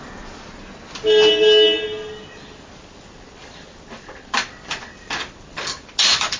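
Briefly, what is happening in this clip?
Bicycle workshop handling sounds.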